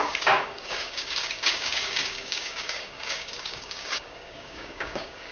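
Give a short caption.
Black spruce boughs being handled: needles rustling and small twigs snapping, with a few light knocks of a container against a tabletop.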